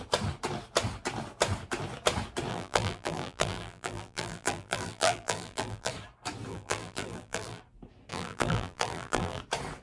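ChomChom pet hair roller rolled vigorously back and forth over a quilted comforter, clicking in a steady rhythm of about three clicks a second, with two short breaks past the middle. The clicking is the sign that it is being rolled fast enough to pick up the hair.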